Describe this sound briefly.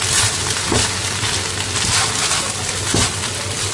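Jollof rice being stirred with a wooden spatula in a frying pan, scraping through the rice over a steady soft sizzle, with a few sharp knocks of the spatula against the pan.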